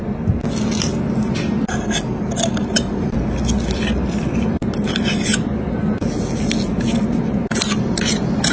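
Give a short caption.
Food-preparation handling sounds: scattered clicks, taps and scrapes of snail shells and utensils being handled, over a steady low hum.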